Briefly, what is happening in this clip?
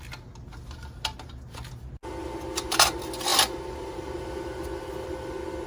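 Steel pieces and bolts of a homemade drill and angle grinder stand being handled, with irregular sharp metallic clinks and knocks.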